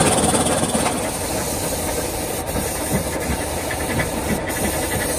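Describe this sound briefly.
Compressed-air spray gun hissing as it sprays coating onto the inside of a brake-drum casting mould, over the steady running of an air compressor.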